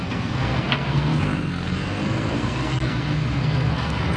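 Street traffic with a large vehicle's engine, such as a city bus, running with a steady low hum.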